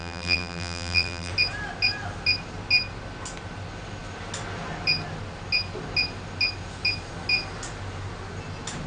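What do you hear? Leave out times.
HIFU (high-intensity focused ultrasound) face-lifting machine beeping as it fires treatment shots.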